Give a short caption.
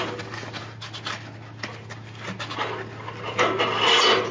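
The metal cleaning lever of a pellet boiler's turbulator mechanism, worked upright by a gloved hand among the spiral turbulators in the fire tubes: metal scraping and rubbing.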